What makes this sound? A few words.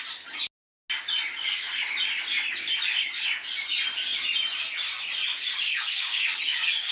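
birds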